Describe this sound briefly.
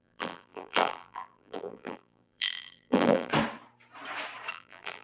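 Rummaging through small parts bins on a shelf: a string of short clatters and clinks as hard parts are moved about and picked out.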